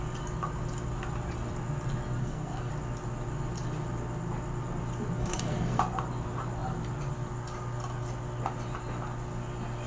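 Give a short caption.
A metal spoon clicking and scraping now and then against a plastic food container while someone eats.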